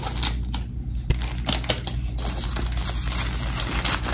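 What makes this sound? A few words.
packaging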